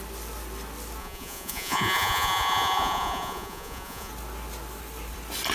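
A man's audible sigh, a breathy exhale about one and a half seconds in that fades out over a second or so, against faint room tone.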